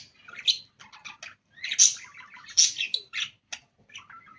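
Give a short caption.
Budgerigars chattering: a continuous stream of short, high chirps and warbles with no pauses.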